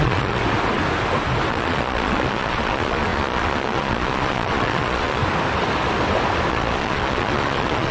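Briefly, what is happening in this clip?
Creek water rushing over rocks in a shallow riffle: a steady rush, with a couple of faint ticks.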